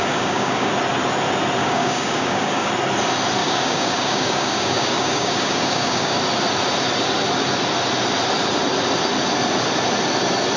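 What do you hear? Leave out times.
Techno Isel LC 4896 CNC router running: a loud, steady rushing machine noise.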